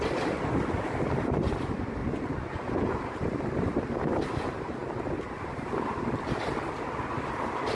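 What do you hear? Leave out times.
Wind buffeting the microphone: an uneven, gusting rush of noise.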